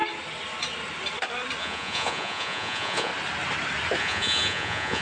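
Road traffic: vehicle engines running steadily in a low rumble, with occasional sharp clicks and a short high beep about four seconds in.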